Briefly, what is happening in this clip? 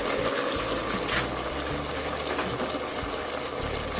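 Hot water just poured into an oiled multicooker bowl of frying carrots, apple and apricots, hissing and bubbling against the hot bottom as a steady sound that slowly dies down.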